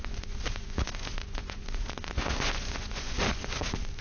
Vinyl - 45RPM - Start 2
Stylus placed on 45RPM record.